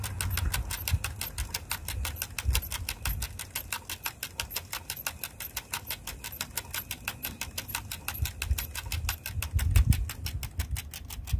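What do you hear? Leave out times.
Hasler Bern railway speedometer-recorder rig with its tachogenerator spinning down.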